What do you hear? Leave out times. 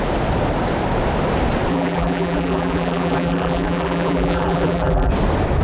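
Wind buffeting the microphone over surf washing against the shore rocks, a steady rushing noise.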